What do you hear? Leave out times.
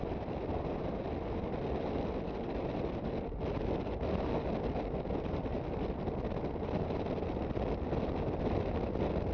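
Wind buffeting the microphone over the running engine of an Aprilia Sportcity Cube 250 scooter being ridden.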